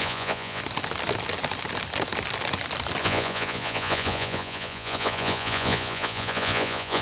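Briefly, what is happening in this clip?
Steady rain pattering densely on the campsite, a thick stream of individual drops, with a few sharper cracks now and then.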